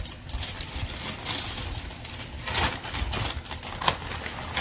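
Packaging handled and opened by hand: scattered small clicks, taps and rustles, with a louder crinkle about three seconds in and another near the end.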